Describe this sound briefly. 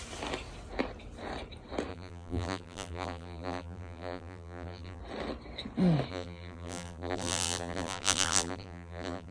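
Chunks of compressed cornstarch being bitten and chewed close to the microphone: a few scattered crunches.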